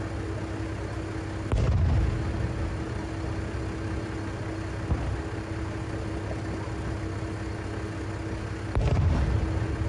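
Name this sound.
fireworks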